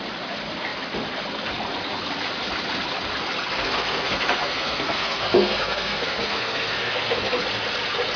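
Running water splashing and trickling in a small garden fish pond, a steady rush that grows slowly louder, with one short knock about five seconds in.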